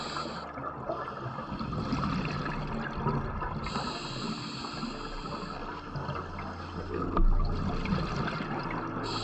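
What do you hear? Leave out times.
A scuba diver breathing underwater through a regulator.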